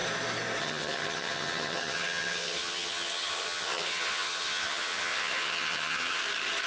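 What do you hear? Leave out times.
Homemade dowel-rounding machine running, its 1 hp high-speed electric motor and belt-driven cutter humming steadily.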